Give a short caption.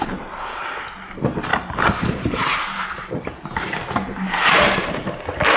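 Plastic cling film crinkling loudly as it is pulled and pressed down over glass measuring jugs of liquid glaze.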